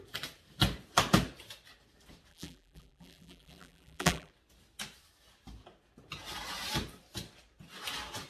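Large cardboard carton being opened by hand: several sharp knocks and thumps against the box, loudest twice close together about a second in and again about four seconds in, then cardboard flaps scraping and rustling from about six seconds in.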